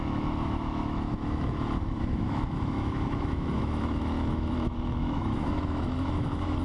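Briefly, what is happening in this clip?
Motorcycle engine running steadily under way, over wind and tyre noise.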